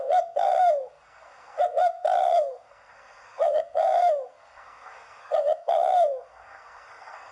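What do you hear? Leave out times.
Spotted dove cooing.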